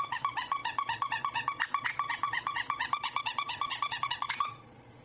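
Lhasa-poo puppy yapping in a fast, high-pitched run of about seven yips a second, stopping abruptly near the end.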